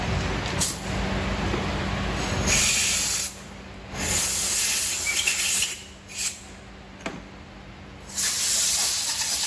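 Compressed-air blow gun on a shop air hose giving four hissing blasts over the engine, two short and two longer, each cut off abruptly.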